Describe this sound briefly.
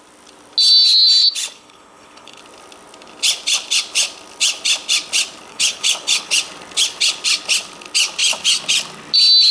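Piezo buzzer on a homemade walking insect robot chirping again and again.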